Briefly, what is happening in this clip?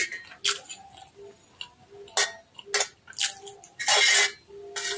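A fork scrapes and clinks against a steel plate while noodles are slurped and chewed close to a clip-on microphone. The sounds come as an irregular string of short noisy bursts.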